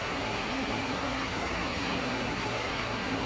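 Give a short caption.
MFD 1800 twin RC plane in flight.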